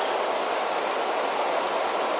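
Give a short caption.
Loud, steady, high-pitched chorus of cicadas over the even rush of a shallow flowing river.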